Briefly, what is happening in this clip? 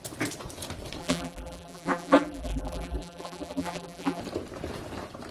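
Ducks and chickens feeding on grain: many quick pecking clicks of bills on the feed and floor.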